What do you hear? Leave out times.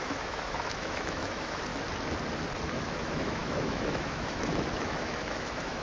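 Heavy rain falling steadily in a thunderstorm.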